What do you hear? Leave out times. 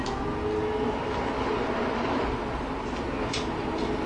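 City tram running on its rails.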